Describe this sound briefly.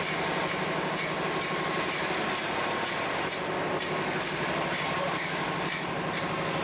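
Paper tube machine running steadily.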